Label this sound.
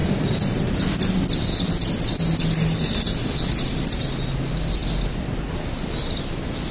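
bird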